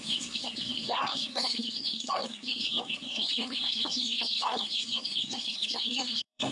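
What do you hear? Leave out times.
A brood of chicks peeping in a constant high chorus while the hens give short clucks, as the flock feeds on scattered grain.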